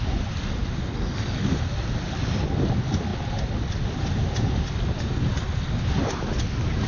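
Wind buffeting the microphone over water rushing and splashing past the hulls of a small catamaran under sail at speed, with a few light ticks in the later part.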